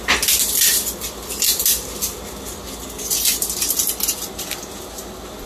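Light kitchen prep handling: a scattering of short clicks and taps in small clusters, as food and utensils are handled.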